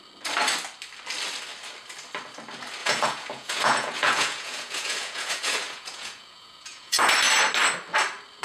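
Plastic parts bag crinkling and small hard fittings of a glass bottle cutter kit clinking and rattling in irregular bursts, with two louder bursts of clatter about seven seconds in and just before the end as the parts are handled and set out on the table.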